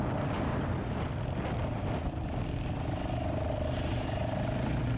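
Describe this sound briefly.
ATV engine running hard while riding through soft sand, its note rising and falling with the throttle.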